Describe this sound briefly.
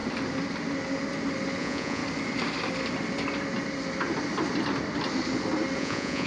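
JCB tracked excavator's diesel engine running steadily, with loose rocks clattering as the bucket works the stone.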